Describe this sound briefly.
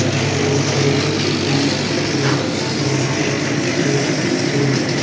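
Steady machine hum of a running 6040 CO2 laser cutting machine and its fans and pumps, with a few faint clicks.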